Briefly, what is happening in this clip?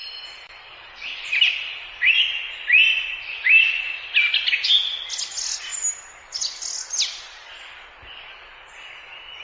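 Birdsong: a run of quick chirps and short falling whistled notes.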